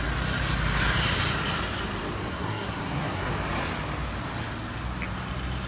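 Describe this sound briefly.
Street traffic noise: a steady rumble of road vehicles.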